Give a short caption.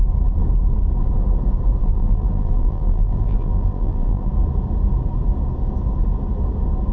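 Car driving along an unpaved dirt road, heard from inside the cabin: a steady low rumble of engine and tyres.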